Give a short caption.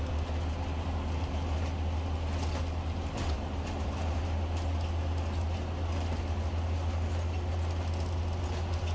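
Interior of a Scania OmniCity double-decker bus on the move: its Scania DC9 nine-litre five-cylinder diesel runs steadily with a low drone, under tyre and road noise and light rattles from the saloon fittings.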